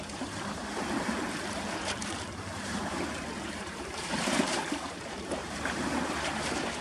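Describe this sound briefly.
Sea waves breaking and washing on the shore.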